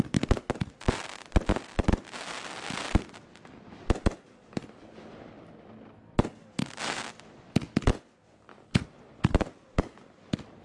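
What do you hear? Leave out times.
Consumer aerial fireworks going off during a backyard show of 500-gram cakes and reloadable shells: dozens of sharp bangs at irregular intervals, some in quick clusters, with noise between them.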